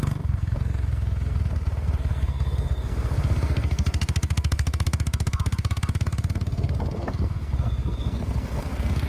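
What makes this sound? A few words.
motorcycle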